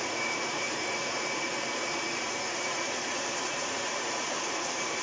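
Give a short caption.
1980 Hoover Senior Ranger U4014 upright vacuum cleaner running steadily, drawing through its hose and floor tool.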